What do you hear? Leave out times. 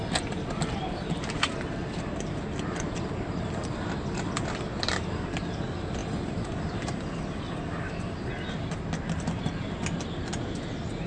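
House crows feeding together at a plastic bowl: scattered short caws and calls, and sharp clicks of beaks pecking against the bowl.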